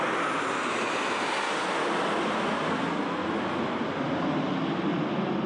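Aermacchi MB-339 PAN jet trainers of the Frecce Tricolori flying over in formation. Their engines make a loud, steady jet rush.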